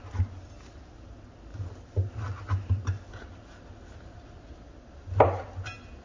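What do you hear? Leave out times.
Chef's knife chopping through a stack of corn tortillas onto a wooden cutting board.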